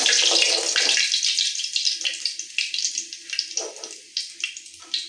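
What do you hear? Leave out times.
Rohu fish pieces sizzling in hot oil in a kadhai, with crackling and the metal spatula clicking and scraping against the pan as the fried pieces are turned and lifted out.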